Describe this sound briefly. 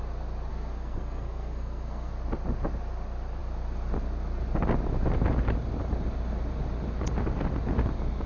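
1988 Heil heat pump outdoor unit running in heat mode: a steady low hum of the compressor and condenser fan, smooth and fairly quiet for its age. A few knocks and rustles come over it.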